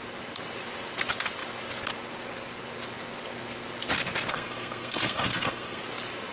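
Small sharp clicks and taps of a Phillips screwdriver and small screws as the screen-frame screws are driven back into a laptop lid, over a faint steady hum. A few single clicks come first, then two quick clusters of clicks.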